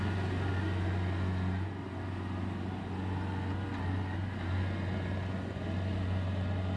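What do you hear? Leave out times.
Kubota DC-70 Plus rice combine harvester running steadily while harvesting: a constant low engine drone with steady whining tones above it.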